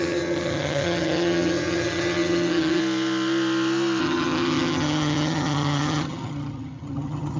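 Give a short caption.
Pro Stock four-wheel-drive pulling truck's engine revving up at the launch and held at high, slightly wavering revs as it drags the weight sled down the track.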